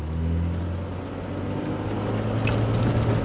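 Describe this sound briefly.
Vehicle engine heard from inside the cabin, revving up in several short bursts with rising pitch, with a few knocks as the vehicle bumps over rough ground.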